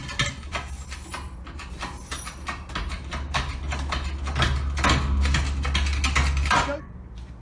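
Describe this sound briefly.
A 20-ton hydraulic bottle-jack shop press being hand-pumped to press a front wheel hub out of its bearing, with repeated irregular metal clicks and clanks from the jack handle and press.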